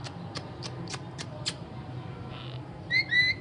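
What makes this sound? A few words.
parakeet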